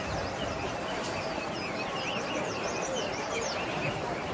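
Birds chirping in a forest: a steady run of short, quick high notes.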